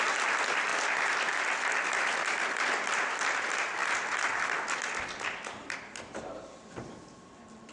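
A large audience applauding: dense, steady clapping that thins into scattered claps and dies away about six and a half seconds in.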